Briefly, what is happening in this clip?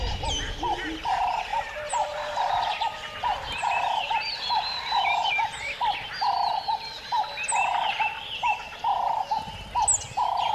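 Many birds chirping and singing together, a dense mix of short high calls.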